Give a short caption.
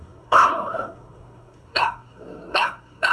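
Dog barking.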